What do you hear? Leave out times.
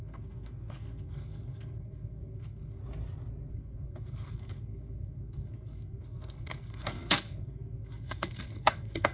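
Hands handling the plastic base and parts of a Hoover upright vacuum cleaner: scattered clicks and light scrapes.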